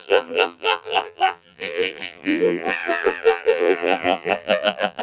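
Men laughing hard after a joke's punchline, in a rapid run of short ha-ha bursts that grows thicker about halfway through.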